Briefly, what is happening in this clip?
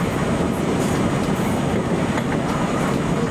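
New York City Subway A train running along the track, heard from inside the front car: a steady rumble of wheels on rail with occasional sharp clicks.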